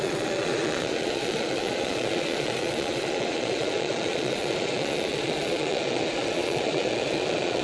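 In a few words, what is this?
jet aircraft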